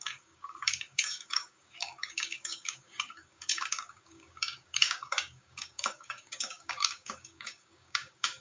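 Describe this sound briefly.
Spoon stirring ice cubes and mashed fruit in a glass mug: quick, irregular clinks and taps against the glass.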